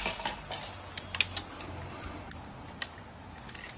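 The report of a Haenel 304 air rifle shot dying away at the start, followed by scattered light clicks and ticks from the rifle being handled, with a sharper click near the end.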